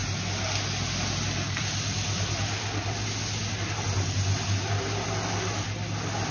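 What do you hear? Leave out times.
High-pressure water spray hissing steadily as it washes a truck cab, with a low steady hum underneath.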